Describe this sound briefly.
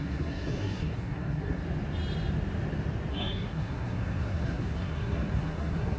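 Diesel engines of large sleeper coaches running as they pull away at low speed: a steady low rumble over street traffic noise.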